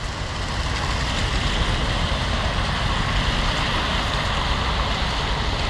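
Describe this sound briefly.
City buses driving past on a wet, slushy street: engines running and tyres hissing on the wet road.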